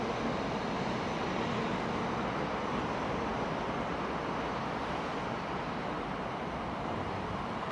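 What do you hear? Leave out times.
700 series Shinkansen running into a station to stop: a steady rushing rumble of wheels on rail, slowly getting quieter as the train slows.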